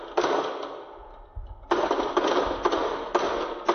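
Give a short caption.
Marbles rolling down a wooden marble run, a rapid clatter of clicks and knocks as they hit the wooden track walls and each other.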